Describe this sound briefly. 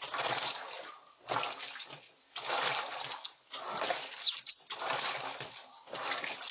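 Electrolux Silent Control 16 kg top-loading washing machine agitating a load of sneakers in low soapy water on its sneaker cycle.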